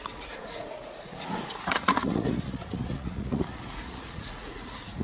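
Skateboard wheels rolling on the concrete of a skatepark bowl, a steady rumble with wind buffeting the microphone. A few sharp clacks, the loudest about one and a half seconds in and another near the end.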